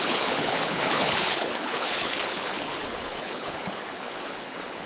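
Rushing water of a fast mountain river, a steady hiss that fades gradually over the few seconds.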